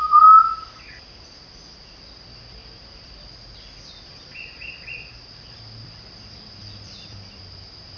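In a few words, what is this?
tinamou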